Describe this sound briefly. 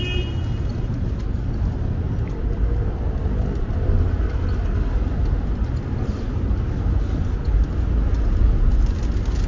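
Steady low rumble of city road traffic.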